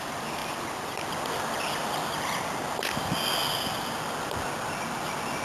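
Steady outdoor background hiss with three sharp clicks, about a half, two and a half and four seconds in, the middle one the loudest and doubled.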